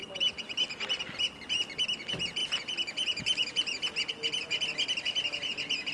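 Rapid, continuous high chirping of small birds, several short calls a second, over a noisy outdoor haze.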